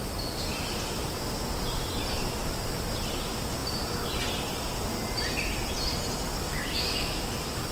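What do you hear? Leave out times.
Natural outdoor ambience: many short, high bird-like chirps scattered throughout over a steady high insect drone.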